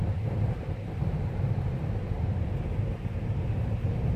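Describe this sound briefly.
Steady low rumble of a car driving along a wet road, engine and tyre noise heard from inside the cabin.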